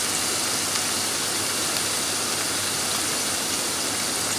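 Scallops sizzling steadily in hot oil in a stainless steel sauté pan, with a faint click near the end.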